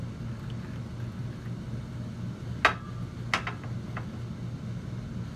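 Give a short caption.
A steady low hum.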